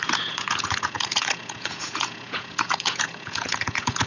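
Typing on a computer keyboard: a quick, irregular run of key clicks as text is entered into form fields.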